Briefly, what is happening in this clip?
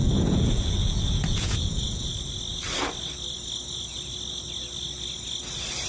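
A steady chorus of chirping crickets.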